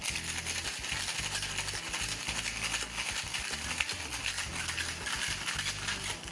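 Ice cubes rattling fast and hard inside a two-piece metal cocktail shaker as a cocktail is shaken for about seven seconds. The rattle stops near the end and is followed by a single knock.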